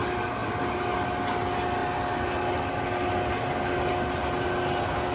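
Hydraulic pump unit of a 100-ton forging press running steadily, a constant high whine over a mechanical hum, with a few faint clicks.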